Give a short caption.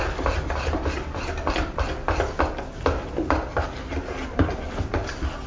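Metal utensils stirring and beating cake batter in a stainless steel pot and bowl.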